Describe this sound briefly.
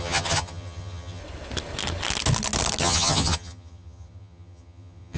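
A car tyre rolling slowly over objects and crushing them, in several short cuts.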